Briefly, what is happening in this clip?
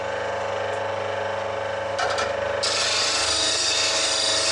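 Axminster Trade slow-speed bench grinder running with a steady hum while a skew chisel held in a jig is sharpened on its wheel.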